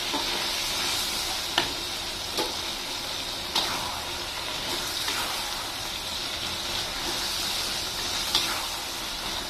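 Eggplant pieces and chili-shrimp-paste sambal sizzling in a metal wok while a metal spatula stirs them, with a few sharp clicks of the spatula against the wok.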